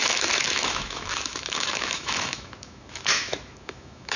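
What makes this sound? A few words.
chip bag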